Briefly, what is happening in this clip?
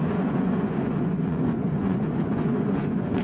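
Cable car climbing a hill on its rails: a steady, loud rumble and rattle of the car running on the track, with a few sharp clanks.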